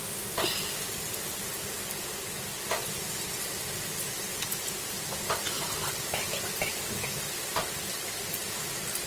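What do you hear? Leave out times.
Hot oil sizzling steadily as breaded chicken lollipops are deep-fried in a small pan, with occasional sharp crackles.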